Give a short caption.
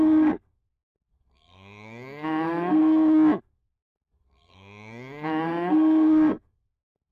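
A cow mooing.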